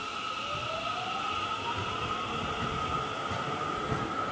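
Seibu 30000-series electric train accelerating out of the station. Its inverter-driven traction motors give a whine that climbs steadily in pitch over a steady high tone, with the running noise of the wheels on the rails growing louder as it gathers speed.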